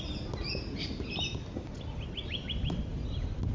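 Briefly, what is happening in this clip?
Birds chirping.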